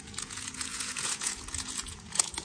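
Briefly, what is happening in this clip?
Unboxing sounds: wrapping and packaging crinkling and tearing in irregular rustles, with scattered sharp clicks and knocks of parts being handled.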